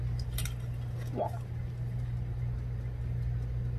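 A steady low hum, with a faint click from a plastic tube cross-stitch frame being turned on its stand.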